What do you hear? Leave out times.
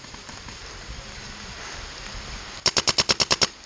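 Paintball markers firing in rapid bursts.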